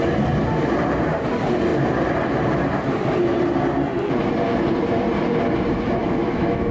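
Electric commuter train passing close by, a steady rumble of wheels on rails that eases off near the end.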